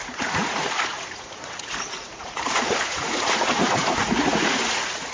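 Water splashing in bursts as a hooked fish thrashes at the surface while it is brought in, heaviest in the middle of the stretch and easing off near the end.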